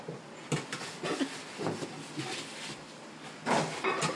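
A man's coveralls rustling and scraping against the floor and the edges of a tight hole as he wriggles and pushes to get out, in irregular bursts. The loudest bursts come near the end.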